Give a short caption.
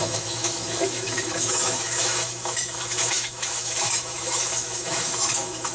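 Light clicks and knocks of someone climbing the metal steps into a tractor cab and settling into the seat, over a low steady hum.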